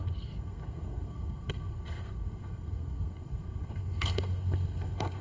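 Sharp knocks from a softball fielding drill: a faint one about one and a half seconds in, a quick pair about four seconds in, and the loudest about a second later, just as the fielder crouches for a ground ball.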